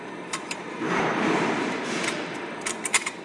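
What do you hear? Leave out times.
Steady hum of an aluminium corner crimping machine running.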